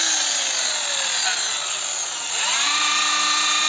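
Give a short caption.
Corded electric drill spinning a wire wheel against a Land Rover Series 2A axle casing to strip it to bare metal.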